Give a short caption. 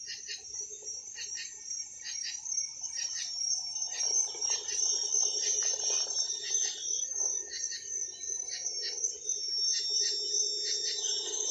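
Night chorus of crickets.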